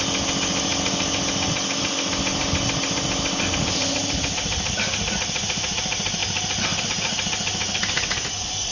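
Ardmel ultrasonic sewing machine running as it seals a fabric bag seam: a steady hum and high hiss with a rapid, even ticking that stops near the end.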